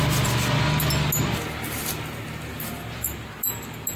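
Peeled boiled potato rubbed over a hand grater: a soft scratchy rasp that fades after about a second and a half, followed by a few light clicks near the end.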